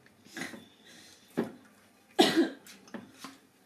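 Several short coughs, the loudest about two and a half seconds in, with light handling sounds at a glass mixing bowl of dough.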